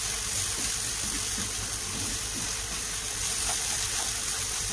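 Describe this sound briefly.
Ground spice paste sizzling in hot oil in a wok, sautéed and stirred with a spatula that scrapes lightly against the pan. The sizzle is steady.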